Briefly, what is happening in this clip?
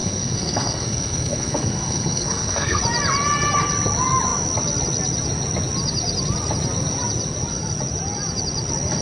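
Outdoor ambience of insects.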